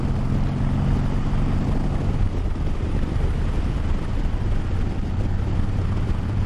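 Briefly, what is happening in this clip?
Harley-Davidson Breakout's V-twin engine running at a steady cruising speed on the move, under a constant rush of wind and road noise.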